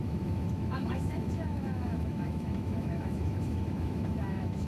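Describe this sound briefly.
Airbus A380-800 cabin noise in the climb: a steady rumble of engines and airflow.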